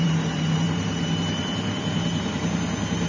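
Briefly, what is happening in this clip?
Indesit front-loading washing machine on an unbalanced spin: a steady motor and drum hum with a thin whine that rises slowly in pitch as the drum gradually gains speed.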